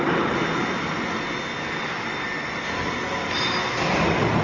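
VMC650 vertical machining center milling behind its closed doors, with flood coolant spraying inside the enclosure: a steady dense wash of noise with a few thin steady whining tones over it.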